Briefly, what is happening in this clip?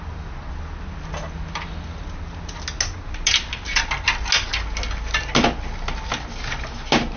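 Irregular clicks, taps and light rattles of sleeved cables and plastic power connectors being handled and unplugged inside a PC case, over a low steady hum.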